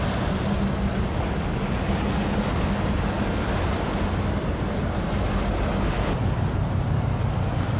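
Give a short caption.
Wind on the microphone and the wash of sea water, under a low steady drone from a large passing container ship.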